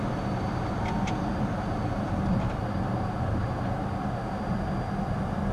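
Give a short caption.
Steady cockpit noise of a Beechcraft Premier 1A business jet in the climb: rushing airflow over the hum of its twin turbofan engines, with a faint steady high whine.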